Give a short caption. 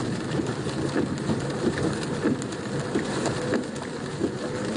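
Heavy rain drumming on a car's roof and windscreen, heard from inside the moving car: a dense patter of sharp drops over the steady low noise of the car driving on the wet road.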